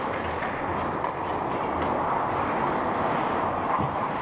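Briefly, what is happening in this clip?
Steady rushing ambience of an indoor ice rink during a hockey game, with a few faint clicks.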